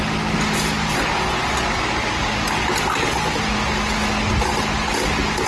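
Lug nuts being spun onto a truck wheel's studs by hand, giving a few short light metallic clicks and clinks. These fall in two clusters, a little after the middle and near the end. Under them runs a steady hum of shop machinery.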